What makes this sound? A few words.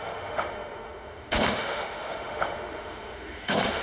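gunshot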